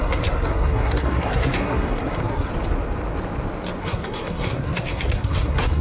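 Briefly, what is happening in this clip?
Wind buffeting the action camera's microphone as an e-bike rides along a park path.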